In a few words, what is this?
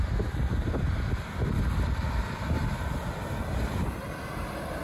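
tractor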